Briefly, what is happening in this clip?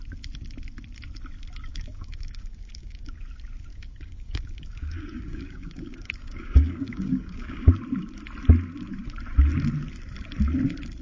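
Muffled underwater sound picked up through a camera's waterproof housing: water swishing and gurgling around the housing.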